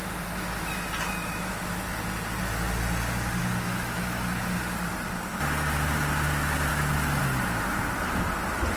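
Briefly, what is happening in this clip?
Mercedes-Benz eActros battery-electric truck rolling slowly along the street: a low steady electric hum with tyre and road noise and no diesel engine sound.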